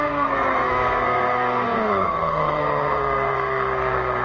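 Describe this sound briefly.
Electric motor and propeller of an FPV flying wing, heard from its onboard camera, whining at a steady pitch.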